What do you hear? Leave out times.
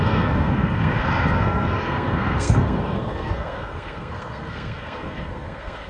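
Turbine jet engines of a large radio-controlled Concorde model on its takeoff run.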